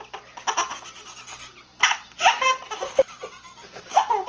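A baby laughing in three short bursts of laughter with quiet pauses between them.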